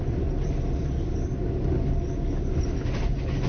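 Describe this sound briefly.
Steady rumble of a train in motion, heard from inside a carriage.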